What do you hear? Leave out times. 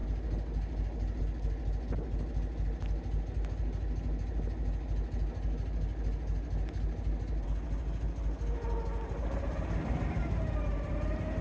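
The small engine of a loch passenger boat running under way, a steady low throb.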